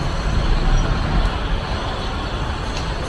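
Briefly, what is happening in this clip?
Street traffic noise.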